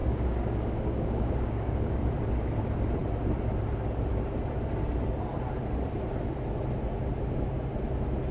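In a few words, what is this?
bus engine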